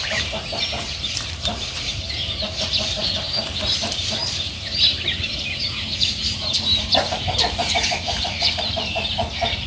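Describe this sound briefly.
Chickens clucking faintly in short bouts, over a steady high chirping of birds.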